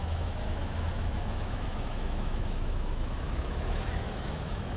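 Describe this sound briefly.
Slow traffic: cars and vans driving past one after another at close range, a steady engine and tyre rumble with no break.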